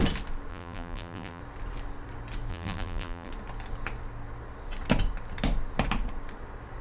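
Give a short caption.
Metal parts of an NSG370 six-speed manual transmission being handled on a workbench: scattered clinks, knocks and light rattles.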